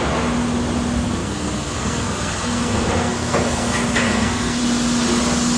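Factory machinery in a bucket-making plant running: a loud, steady rumble with a steady hum on top that drops out for about a second and comes back, and a couple of faint knocks near the middle.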